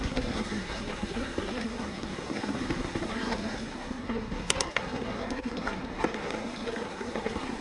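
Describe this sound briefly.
Mountain bike ridden over a rocky trail.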